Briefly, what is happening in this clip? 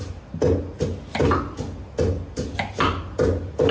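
Knife chopping on a board.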